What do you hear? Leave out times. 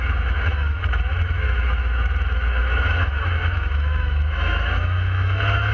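Yamaha YXZ1000R side-by-side's three-cylinder engine running under way, heard from inside the cab, its pitch rising and falling with the throttle.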